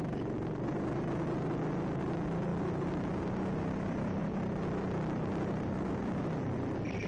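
Go-kart engine running loud and steady at high revs, recorded onboard the kart, its pitch wavering only slightly through the corners. A brief high squeal near the end.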